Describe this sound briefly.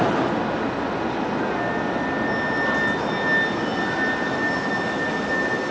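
Steady outdoor city rumble and hiss.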